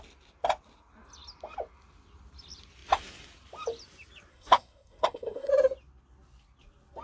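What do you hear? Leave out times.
A brooding hen turkey giving a run of short, sharp clucks at irregular intervals.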